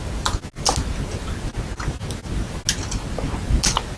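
A few faint, sharp computer keyboard key clicks, spaced out over the stretch, with near silence between them; the last, near the end, is the loudest.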